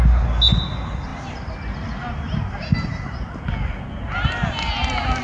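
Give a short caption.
Outdoor youth football match: scattered shouts of children and adults across the pitch.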